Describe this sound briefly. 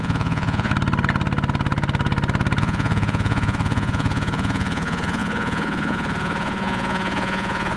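A two-wheel walking tractor's single-cylinder diesel engine pulling a loaded trailer through mud.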